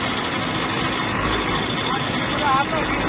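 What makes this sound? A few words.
machinery engine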